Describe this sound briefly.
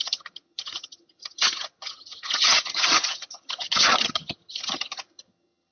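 Foil wrappers of football trading card packs crinkling and tearing as they are opened by hand, in irregular crackly bursts.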